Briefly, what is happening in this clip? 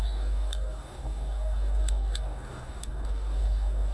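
Low rumble of wind buffeting the microphone, rising and falling in slow swells, with a few faint sharp ticks.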